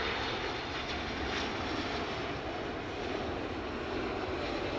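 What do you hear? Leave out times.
Jet airliner engines running: a loud, steady rush of noise with a few faint whining tones above it.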